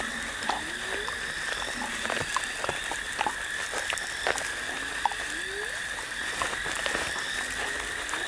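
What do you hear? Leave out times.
Night-time chorus of insects and frogs: a steady high chirring, with a few short low calls that rise in pitch and scattered sharp clicks.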